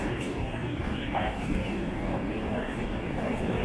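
Small plastic suitcase wheels rumbling steadily over a hard tiled floor, along with other wheeled luggage rolling nearby.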